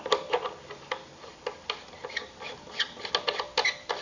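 Objectives being screwed back into the nosepiece of a Nikon E400 microscope: a run of small, irregular metallic clicks and ticks.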